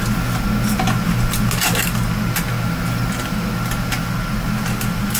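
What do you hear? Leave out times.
Hands working the white mounting ring and cables on the opened back of a monitor: scattered light clicks and taps, over a steady low hum.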